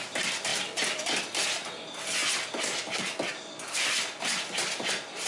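Spoon stirring thick cornbread batter by hand in a mixing bowl: a quick, uneven run of wet scraping and slapping strokes, several a second.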